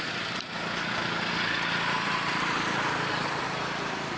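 An engine running steadily, growing louder through the middle and easing off near the end, with a sharp click about half a second in.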